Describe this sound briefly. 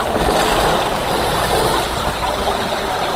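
Small rocky mountain stream babbling and rushing steadily.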